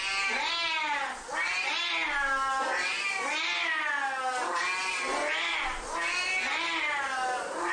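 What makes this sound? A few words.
cat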